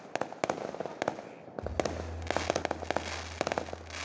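Fireworks going off: a rapid, irregular string of sharp bangs and crackles from bursting aerial shells. A steady low rumble joins about two seconds in.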